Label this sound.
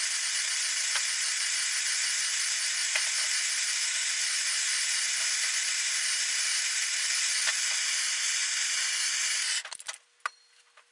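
gas torch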